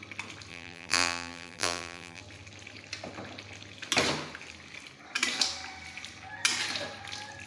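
Spatula stirring and scraping chunks of duck around a wok, making about six sudden scrapes and knocks at irregular intervals, over a faint sizzle of thick sauce being cooked down until nearly dry.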